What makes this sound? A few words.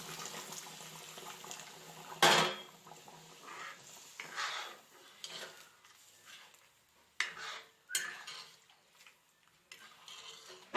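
ladle and wok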